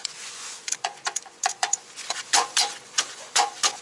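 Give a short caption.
Scattered sharp metallic clicks and clinks from a spanner and the drive chain while the chain adjuster at the rear axle of a Honda Super Cub 110 is turned to set the chain slack.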